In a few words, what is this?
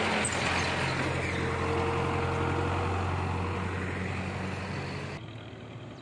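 tractor engine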